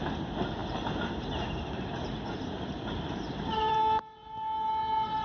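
Freight train wagons rolling over the track with a steady rumble. About three and a half seconds in, a train horn sounds a single steady note for about two and a half seconds, and the rolling noise drops away suddenly soon after it starts.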